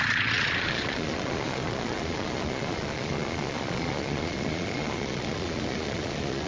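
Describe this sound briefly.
Boeing-Stearman PT-17 biplane's radial engine and propeller droning in flight.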